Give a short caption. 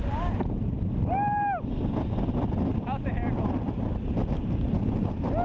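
Heavy wind noise rushing over the camera microphone during a fast cable-controlled fall from a tower.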